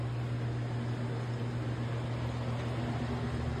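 Steady low hum with an even hiss underneath: room background noise.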